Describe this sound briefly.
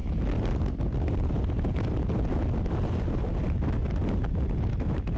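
Loud, steady wind rumble buffeting the microphone as a Honda ST1100 Pan European motorcycle rides along at road speed.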